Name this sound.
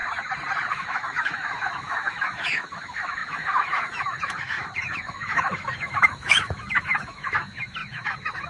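chickens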